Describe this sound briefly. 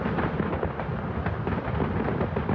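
Aerial fireworks display in full barrage: many shells bursting at once in dense, overlapping bangs and crackles over a continuous rumble, with no let-up.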